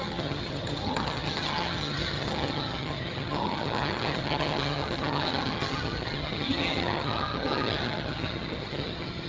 Taitung Station, Taiwan - In the station
Walking In the station